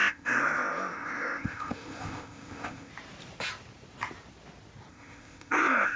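A baby babbling: a short loud call at the start, then a wavering, drawn-out vocalization for about a second. After a quieter stretch with a few soft taps, a brief call falling in pitch comes near the end.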